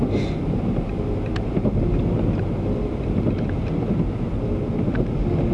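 Interior road and engine noise of a Honda Civic driving in the rain: a steady low rumble with wind buffeting the microphone.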